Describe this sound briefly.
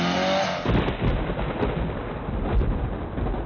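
A car engine revving up, its pitch climbing.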